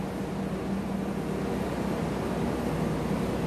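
Diesel engine of a large coach running at low revs as it creeps forward, a steady low rumble with an even drone.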